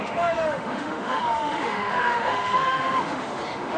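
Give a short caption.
Spectators in football stands shouting and calling out over a steady crowd hubbub.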